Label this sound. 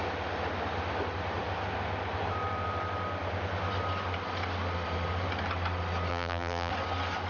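excavator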